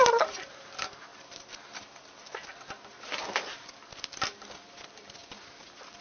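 Cardboard jigsaw puzzle pieces being handled, with light rustling and a few sharp clicks and taps as pieces are picked up and pressed into the plastic tray. Near the start, a short wavering squeak-like call rises and falls twice and is the loudest sound.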